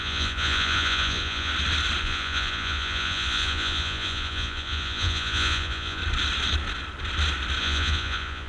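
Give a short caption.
Wind rumbling on an action camera's microphone on a moving motorcycle, over the bike's running engine and road noise.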